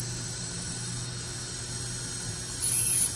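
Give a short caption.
High-pitched steady whine from a vintage tube TV's horizontal sweep circuit (horizontal oscillator driving the flyback).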